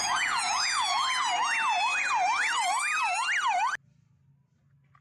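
Police car sirens: a fast yelp sweeping up and down about three times a second, overlapping a slower wail that glides down and then rises again. It cuts off suddenly about four seconds in.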